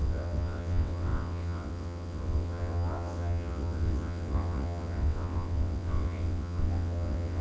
Za tremi ribniki, Maribor, Slovenia - corners for one minute
one minute for this corner: Za tremi ribniki 11
25 August 2012, 20:56